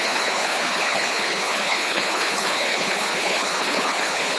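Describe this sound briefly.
Heavy rain pouring down in a steady downpour, a dense, even hiss that holds at one level throughout.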